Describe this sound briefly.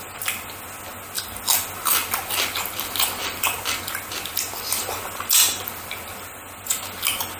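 Close-miked eating of rice and chicken curry by hand: chewing and wet mouth clicks, with the squish of fingers working the rice. Scattered sharp clicks throughout.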